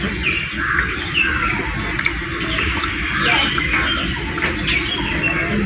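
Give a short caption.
Small birds chirping in short, scattered calls over a low steady background rumble.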